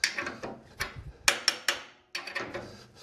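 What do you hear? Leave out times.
Irregular metal clanks and knocks as parts of a coring knife assembly are handled and fitted on a bowl coring machine.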